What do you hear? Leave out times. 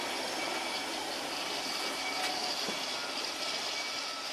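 Gornergrat Railway electric rack train rolling slowly past.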